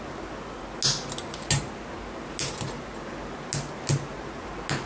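Homemade capacitor-bank spot welder charged to 16 volts discharging through brass electrode tips into a metal strip on a battery terminal, giving seven sharp electric snaps at irregular intervals. Each snap is one weld pulse, with sparks thrown off. The first is the loudest.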